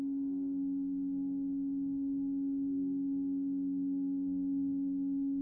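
EBows sustaining grand-piano strings in a steady drone: one strong held tone with a weaker, lower one beneath it, growing very slightly louder, with no new notes struck.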